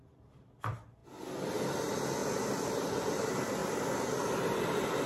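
A click about half a second in, then a handheld hairdryer switches on and runs steadily, blowing air over wet acrylic paint to spread it in a Dutch pour.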